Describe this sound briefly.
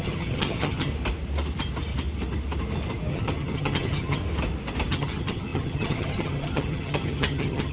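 Passenger coaches of a long train rolling past, wheels clacking over rail joints with a steady rumble underneath.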